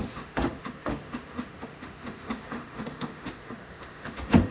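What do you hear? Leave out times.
Unitree Go2 Pro quadruped robot dog stepping on carpet under remote control.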